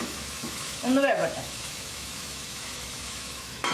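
Diced vegetables (onion, carrot, green peas and green chilli) sizzling in hot oil in a nonstick pan as they are stirred with a wooden spatula, with a sharp clatter near the end.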